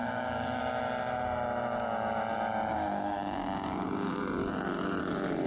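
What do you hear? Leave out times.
Twin propeller engines of a large radio-controlled C-119 model aircraft running as it flies in low on approach, their pitch shifting as it passes.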